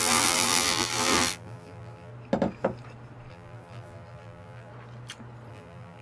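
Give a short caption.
A person slurping a mouthful of spicy mixed instant noodles.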